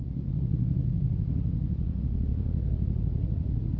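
Pitts Special S2S aerobatic biplane's piston engine running at high power, a low drone that swells louder over the first second and then holds steady.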